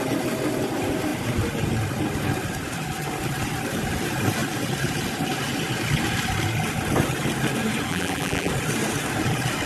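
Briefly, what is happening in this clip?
Band saw running, its blade cutting through a dry, cracked, weathered slice of log with a steady cutting noise.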